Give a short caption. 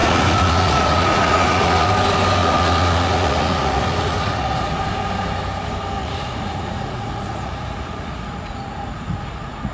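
Two diesel train movements pass in turn.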